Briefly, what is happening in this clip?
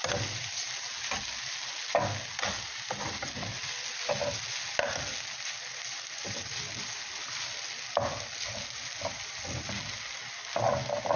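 Chow mein noodles and vegetables frying in butter in a metal pan with a steady sizzle, while a utensil scrapes and clacks against the pan as they are stirred.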